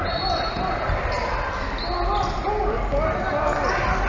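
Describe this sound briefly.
A basketball bouncing on a hardwood court during play in a large indoor sports hall, with players' and spectators' voices calling out throughout.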